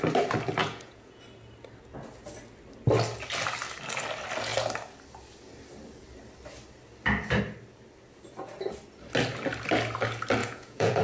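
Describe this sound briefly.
A spoon stirs a thin spiced buttermilk marinade in a plastic tub, the liquid sloshing and the spoon scraping, in about four spells of brisk stirring with short pauses between.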